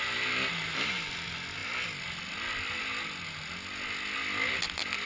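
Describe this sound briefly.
Dirt bike engine revving up and easing off over and over, its pitch rising and falling with the throttle as the bike rides a dirt track.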